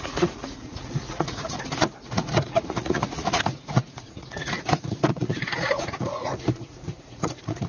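Black vinyl electrical tape being peeled off its roll and wound around wire splices, with irregular crackling clicks as it pulls free, and the rustle of the wires being handled.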